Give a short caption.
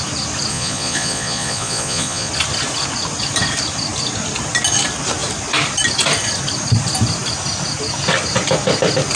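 Night insects chirping in a steady, evenly pulsing high trill.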